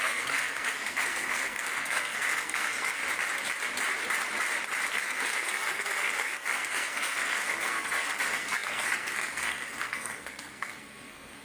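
Audience applauding steadily, dying away about ten seconds in.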